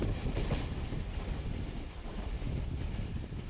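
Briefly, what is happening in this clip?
Taiwan Railway Taroko Express tilting electric train passing close at speed.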